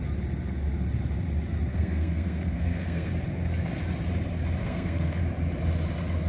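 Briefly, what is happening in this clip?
Single outboard motor of a small open boat running steadily as it passes across the bay, a continuous low drone.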